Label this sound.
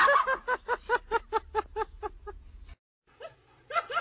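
dog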